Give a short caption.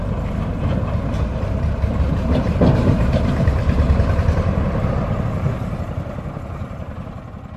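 Tractor engine running steadily.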